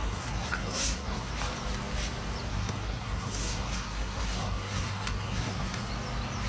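A few sharp snips and soft rustling as gourd vine tips are cut and handled, over a steady low mechanical hum.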